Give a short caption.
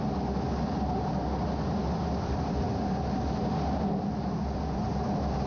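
The EA-18G Growler's twin General Electric F414 turbofan engines running steadily at high power, heard from inside the cockpit while the jet waits on the catapult.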